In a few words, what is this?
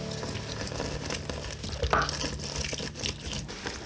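frying pan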